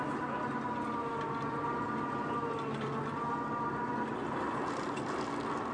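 Boom truck's diesel engine running steadily, with a high whine that wavers slightly in pitch as it drives the hay-lifting winch.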